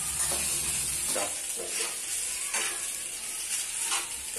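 A steel spoon stirring and tossing cooked fusilli through a tomato-onion masala in a hot pan, scraping against the pan about once a second, over a steady sizzle of the frying sauce.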